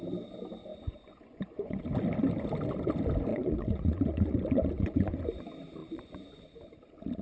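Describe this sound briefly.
Scuba diver breathing through a regulator underwater, about seven breaths. Each exhale is a long burst of bubbling. Each inhale is a quieter hiss with a faint high whistle.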